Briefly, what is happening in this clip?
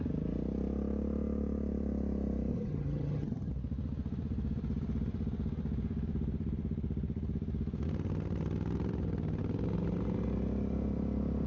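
ATV engine heard from on board the quad, running continuously while riding a dirt trail, its pitch rising and falling several times as the throttle is opened and eased off.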